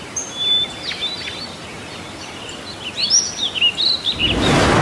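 Birds chirping and twittering over a faint steady hiss; about four seconds in, a rush of noise swells up and becomes the loudest sound.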